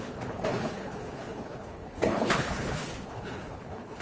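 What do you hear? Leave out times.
A few sudden thuds from a staged fistfight.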